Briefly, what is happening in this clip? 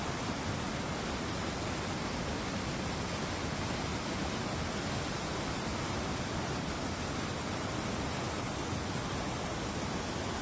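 Lift-irrigation pump house outlets discharging, with a steady, loud rush of water pouring from a long row of big delivery pipes and churning into the channel below.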